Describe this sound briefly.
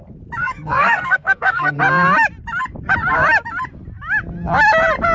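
Snow goose calling: many short, high honks overlapping in a continuous chorus, with brief lulls.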